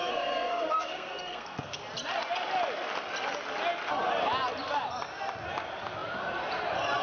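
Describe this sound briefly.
Basketball game sound in a large gymnasium: a steady din of crowd voices over court noise, with the ball bouncing on the hardwood floor.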